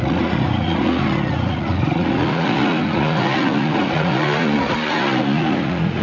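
Honda Supra X single-cylinder four-stroke engine running after a cam chain replacement, blipped on the throttle so that its pitch rises and falls about four times in the second half. The new cam chain runs smoothly, with a slight tick that the mechanic puts down to valve clearance still needing adjustment.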